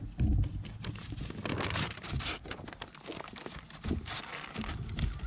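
A goat biting and pulling at a sheet of paper: irregular paper crinkling and tearing, loudest in a couple of bursts around two seconds and four seconds in.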